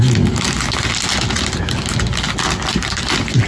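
Paper wrapping crinkling and tearing in irregular rustles as a tightly taped small present is picked open by hand.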